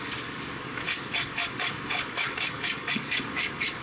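Cotton swab rubbing back and forth over the painted plastic underside of a 1/48 model aircraft kit, wiping off excess panel-line wash. The faint scratchy strokes start about half a second in and come quickly, about five or six a second.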